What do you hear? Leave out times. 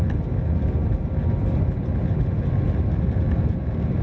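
Airbus A320 jet engines at takeoff power heard inside the cabin over the wing: a heavy, steady rumble with a steady whining tone through the takeoff roll and liftoff.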